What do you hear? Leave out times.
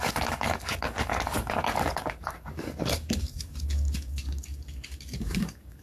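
A small dog pawing and scrabbling at the edge of a bed, its claws scratching and the fabric rustling close to the microphone.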